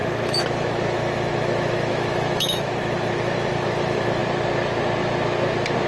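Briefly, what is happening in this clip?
Metal hand tools and small parts clinking and tapping at an air conditioner condenser's open electrical panel, over a steady machine hum.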